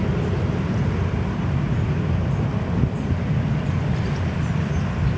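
Wind buffeting the microphone: a steady low rumble that flutters in strength.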